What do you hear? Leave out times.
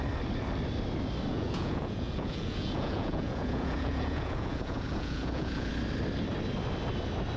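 Honda CBR250R's single-cylinder engine running under way, its pitch rising and falling as the rider works the throttle, over a steady rush of riding noise.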